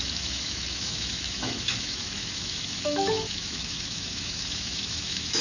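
Food sizzling in a frying pan held over a gas burner, a steady frying hiss. A short pitched sound comes about halfway, and two sharp clicks come near the end.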